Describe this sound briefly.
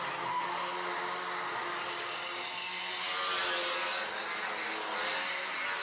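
Saloon-bodied race cars lapping an oval short track: several engines revving and running as the cars pass, rising and falling with each pass, with tyre squeal at times.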